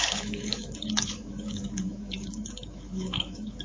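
Soaked tamarind pulp being squeezed and pressed by hand against a stainless steel mesh strainer: irregular wet squelches with drips of liquid into the bowl below, over a faint steady low hum.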